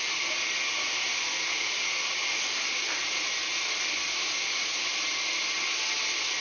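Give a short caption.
Band sawmill running with its blade cutting through a large timber log: a steady, high hiss that does not change.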